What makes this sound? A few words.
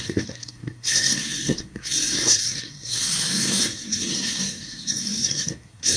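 toy robot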